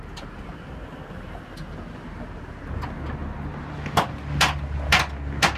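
The 1953 Chevrolet 210's engine comes on about halfway through and runs at a steady low idle. Five sharp pops sound over it, roughly half a second apart.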